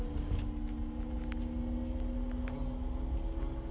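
Taxi engine and road noise heard from inside the cabin: a steady low rumble with an engine hum that climbs slightly in pitch, and a few faint light ticks.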